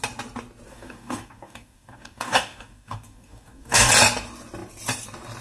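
Aluminium Prestige pressure cooker lid being seated and twisted shut, with the whistle weight on: a run of metal clinks and scrapes, loudest about three and a half seconds in.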